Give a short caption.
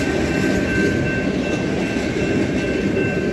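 Passenger cars of a steam excursion train rolling past on the track, a steady rumble and clatter of wheels on rail that eases slightly as the last car moves onto the bridge. A thin, steady high ringing runs over it.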